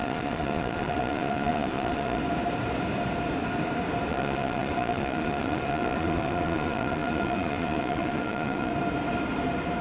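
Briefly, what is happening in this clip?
Electric trains in a large station: a steady low rumble of rolling stock under a steady electric whine.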